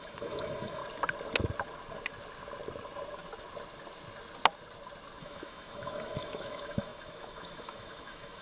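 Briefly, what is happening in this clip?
Underwater sound heard through a camera's waterproof housing.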